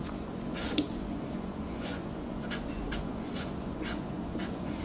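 Sharpie permanent marker drawing on paper: a series of short, faint scratchy strokes as an arrow is drawn.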